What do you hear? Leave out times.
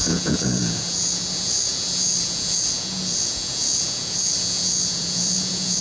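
Evening chorus of crickets chirping in a steady, even pulse.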